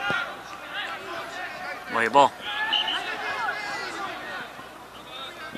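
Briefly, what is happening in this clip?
Outdoor football match sound: players' and spectators' voices calling across the pitch, with ball kicks.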